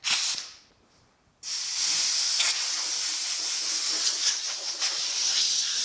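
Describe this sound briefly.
Hand sanding a steel truck tailgate with 80-grit sandpaper on a small wooden block.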